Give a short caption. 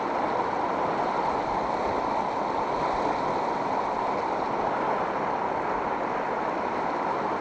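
Fast-flowing water of the Umba river rushing steadily over stones.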